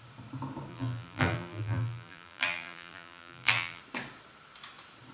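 Four sharp clicks with softer knocks between, faint overall: hands working the clamps and adjusting knobs of a Wild-Heerbrugg T2 theodolite mounted on a dividing head.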